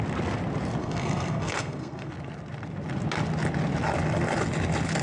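Plastic wrapping rustling and crinkling as a paint roller cover is pulled out of its sleeve, with two sharp clicks about a second and a half apart.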